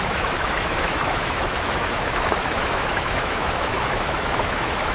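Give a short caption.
Tropical rainforest at night: a steady, high-pitched insect chorus drones without a break over a constant hiss.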